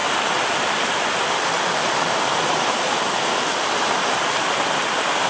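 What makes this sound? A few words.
rain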